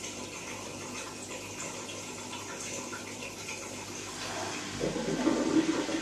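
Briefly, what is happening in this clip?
Front-loading washing machine mid-wash: the drum turns and water sloshes inside.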